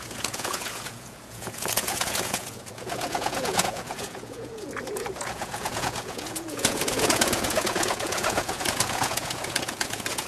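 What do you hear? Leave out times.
Old German Owl pigeons cooing over and over, with water splashing and wings flapping as the birds bathe in a tub.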